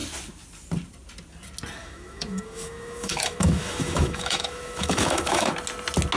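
Plastic DVD and game cases clicking and clattering as they are sorted through by hand in a wooden drawer, in quick irregular knocks from about three seconds in. A steady electrical hum rises in pitch and settles about one and a half seconds in, then holds under the clatter.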